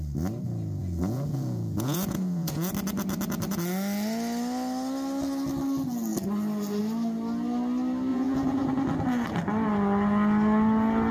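Car engine revved in quick repeated blips, then launching about three and a half seconds in and pulling hard, its pitch climbing and dropping twice at upshifts as it accelerates down the strip.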